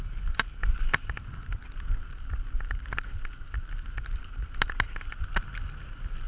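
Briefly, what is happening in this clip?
Wind rumbling on an action camera's microphone during a mountain-bike descent of a rough dirt trail, with frequent sharp clicks and clatter from the bike over bumps.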